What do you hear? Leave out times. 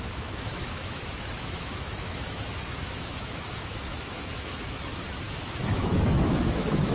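Steady rain, with two rolls of thunder.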